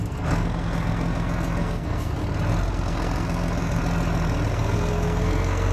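Tractor engine running steadily while ploughing. It gets a little louder about half a second in and again near the end, where a faint rising whine joins it.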